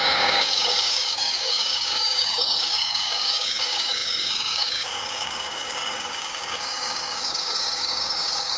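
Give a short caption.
Wood lathe running while a hand-held turning tool cuts a long round wooden blank: a steady scraping hiss of the tool on the spinning wood.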